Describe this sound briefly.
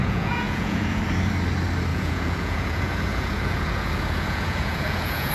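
Street traffic: engines of passing cars and trucks rising and fading.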